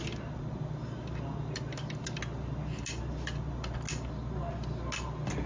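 A few sharp, light metal clicks and taps from handling a graphics card's metal cooler and bracket during disassembly, over a steady low hum.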